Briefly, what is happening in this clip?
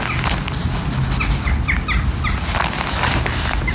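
Small birds chirping repeatedly in short, high, falling notes.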